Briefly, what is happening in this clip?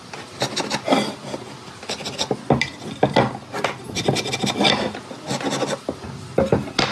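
Wood scraping and rubbing against wood, broken by irregular knocks and clatter as wooden boards are handled and shifted on a wooden workbench.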